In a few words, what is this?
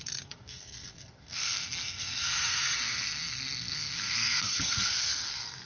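toy mechanism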